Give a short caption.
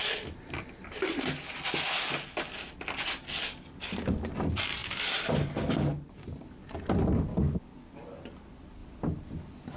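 A run of handling sounds: knocks, clicks and rustles as a plastic pill bottle is opened and pills rattle out into a hand.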